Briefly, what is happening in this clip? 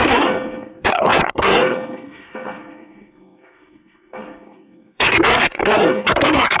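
Gunshots at a firing range, each with a long echoing decay.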